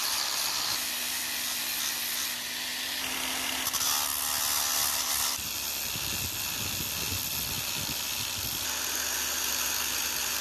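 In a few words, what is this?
angle grinder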